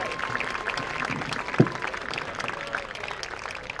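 Distant crowd applauding in the stands, the clapping thinning and fading away, with a single thump about halfway through.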